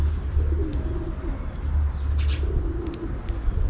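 A dove cooing twice, low and wavering, with a few short high chirps from small birds and a steady low background rumble.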